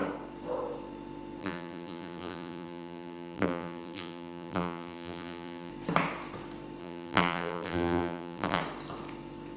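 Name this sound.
spoon in bowl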